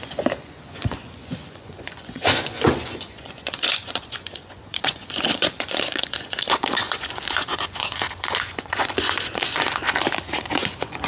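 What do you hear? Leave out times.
A foil trading-card pack wrapper being crinkled and torn open.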